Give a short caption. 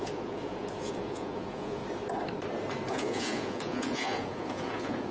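Scattered light clicks and knocks of a PDT lamp head and its metal stand fittings being handled and fitted into place, over a steady hiss.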